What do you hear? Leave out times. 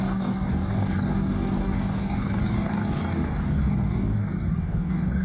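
Two pickup trucks drag racing.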